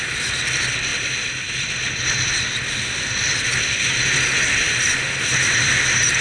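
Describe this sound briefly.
Wind rushing over the microphone with the hiss of skis sliding on packed snow on a downhill ski run.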